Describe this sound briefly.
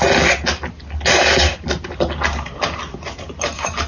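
Close-miked eating sounds: chewing and crunching of kimchi and raw onion, with chopstick and spoon clicks against the dishes.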